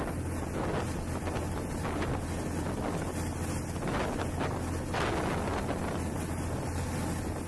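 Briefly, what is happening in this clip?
The steady low drone of a passenger boat's engine under way, with wind rushing on the microphone and water noise.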